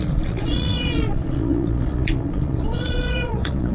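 A domestic cat meowing twice: two drawn-out calls, each rising and then falling in pitch. A sharp click comes between them.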